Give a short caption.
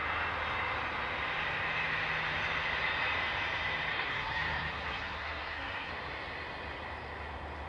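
Class 158 diesel multiple unit passing along the line.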